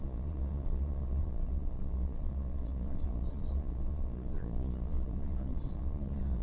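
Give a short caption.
A car driving along at low speed: a steady, low engine and road rumble.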